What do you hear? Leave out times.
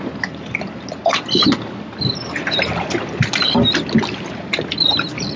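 Seabirds calling in short, squeaky high chirps, mixed with scattered clicks and knocks.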